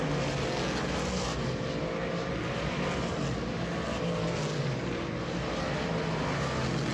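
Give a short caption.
Dirt modified race cars' V8 engines running laps on a dirt oval. The engine note rises and falls as the cars go around the track and pass by.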